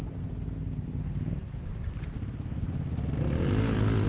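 Off-road motorcycle engine running at low revs, with a sharp knock just after the start; the revs pick up and waver near the end.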